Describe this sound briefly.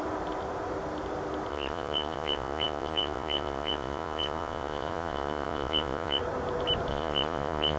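Distant Boeing 747-8I airliner on final approach, its four GEnx-2B jet engines giving a steady drone with a few held tones that grows slowly louder as the plane nears.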